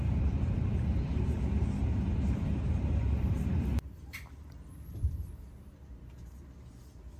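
Haramain high-speed train running at speed, heard inside the cabin as a loud, steady low rumble. About four seconds in it cuts off abruptly to a much quieter hum, with a brief thump about a second later.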